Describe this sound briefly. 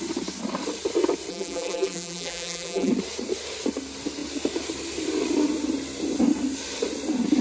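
Kärcher K3 pressure washer spraying through its rotary patio-cleaner attachment onto paving slabs: a loud, steady rush of high-pressure water that starts suddenly and fluctuates as the cleaner moves over the slabs.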